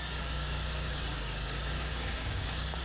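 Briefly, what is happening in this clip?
Forklift running with a steady low hum as it is driven.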